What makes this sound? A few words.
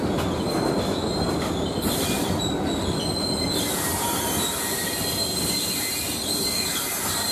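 freight train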